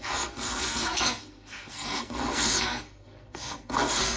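Card scraper pushed across a solid ash tabletop in several strokes, each a dry rasping scrape as the sharp edge lifts fine shavings and cleans up the glue lines.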